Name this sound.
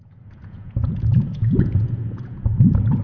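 underwater water noise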